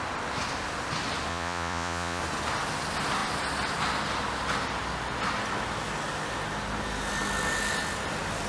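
Steady city street traffic: a continuous rush of cars going by, swelling slightly about seven and a half seconds in.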